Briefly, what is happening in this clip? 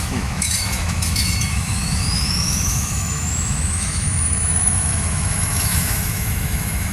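Freight cars rolling slowly past on the rails in a steady low rumble.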